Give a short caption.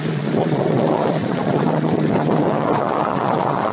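Motorboat running at towing speed: a steady engine hum with rushing water and wind.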